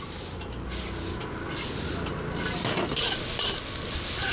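Vegetables sizzling in a hot wok as a metal spatula stirs and scrapes them. Sharp clanks of the spatula against the wok come from about two and a half seconds in, and the loudest cluster is near the end.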